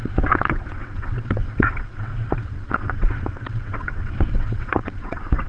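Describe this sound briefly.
Choppy sea water sloshing and slapping against a pole-mounted camera held just above the surface, in irregular splashes over a steady low rumble.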